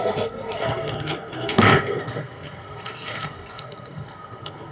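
Lemon squeezed by hand over a glass mixing bowl: scattered light clicks and clinks, with one sharp knock about two seconds in.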